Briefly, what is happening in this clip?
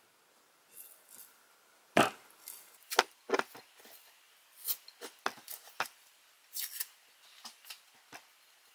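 Masking tape being peeled off a freshly spray-painted hatchet head.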